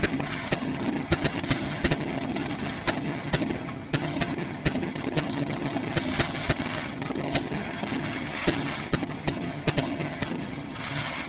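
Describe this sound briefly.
Aerial fireworks bursting in quick succession: many sharp bangs close together, with crackling between them.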